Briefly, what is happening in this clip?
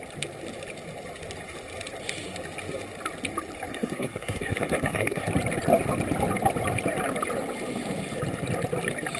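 Scuba diver breathing through a regulator underwater: a short hiss on each inhalation.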